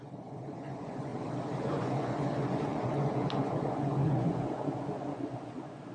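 A low rumbling noise with a steady hum swells up over the first couple of seconds, peaks about four seconds in and eases off near the end. A single sharp click sounds about halfway through.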